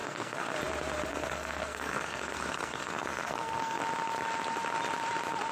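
Steady rain falling on leaves, ground and roofs: a dense hiss of drops with many small ticks. A faint thin steady tone sounds through it, rising to a higher pitch about midway.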